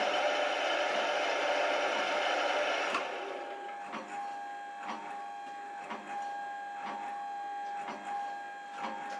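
APMT 1003 indexable end mill cutting steel at 2 mm depth of cut, a loud steady cutting noise that stops suddenly about three seconds in as the cutter runs off the end of the workpiece. The mill's spindle then runs on with a steady whine and irregular light clicks, about one or two a second.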